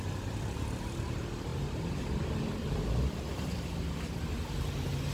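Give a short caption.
Heavy truck engines running steadily under load on a steep climb, a low drone.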